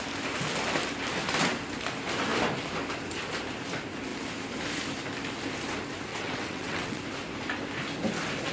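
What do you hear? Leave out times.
Thin plastic bag rustling and crinkling as it is handled and cut.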